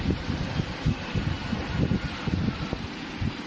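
Irregular low rumbling of handling and wind noise on a handheld phone microphone, over a faint steady hiss.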